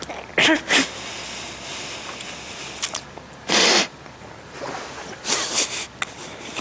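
A man crying, choked up: a short strangled sob about half a second in, then sharp sniffing breaths and shaky breaths, the last ones muffled behind his hand.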